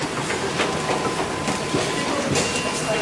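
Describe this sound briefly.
New York City subway station ambience: a steady rumble of trains echoing through tiled passageways. A thin high whine comes and goes over it, and sharp clicks are scattered through it.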